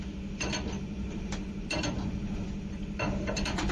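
Irregular metallic clicks and clinks, in small clusters, from spanners and tools working the nuts and bolts of a truck's leaf-spring mounting, over a steady low hum.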